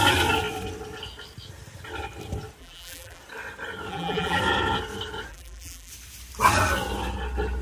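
A pig letting out three long, harsh squealing grunts, with a short weaker one between the first two, the first and last loudest: a protest at a pony nibbling at its ear.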